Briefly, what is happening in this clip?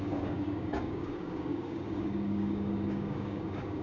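Passenger lift running as the car rises: a steady hum with a couple of faint held tones and a few light clicks from the mechanism.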